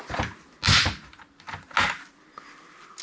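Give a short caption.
Plastic and metal parts of a touchscreen POS terminal knocking and clicking as it is taken apart by hand.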